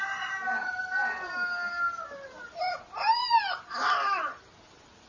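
A puppy howling. One long call slowly falls in pitch, followed by a short yip and two shorter howls that rise and fall, and the howling stops about four and a half seconds in.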